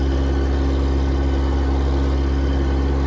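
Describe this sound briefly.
Fishing boat's engine running steadily under way, a strong low hum.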